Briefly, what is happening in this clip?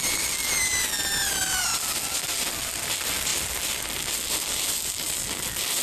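Wood fire crackling and popping under a spit-roasting chicken, with fat dripping onto the embers and sizzling.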